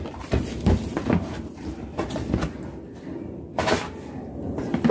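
A folded cardboard box being opened by hand: flaps pulled back and handled, with rustling and a series of light knocks, one sharper one near the end.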